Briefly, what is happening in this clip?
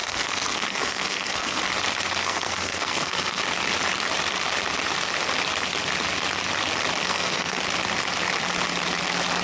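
Steady rain falling, an even hiss of drops, with a faint low hum underneath.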